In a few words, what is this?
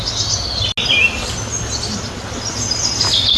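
bird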